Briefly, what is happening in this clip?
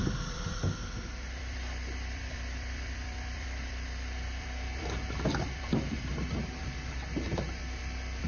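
Firewood processor's engine running steadily while split firewood knocks and clatters, landing on the pile in a truck bed and being moved about by hand. The knocks come now and then.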